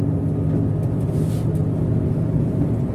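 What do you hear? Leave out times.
Hino RK8 bus's six-cylinder diesel engine running with road noise, heard from the driver's seat.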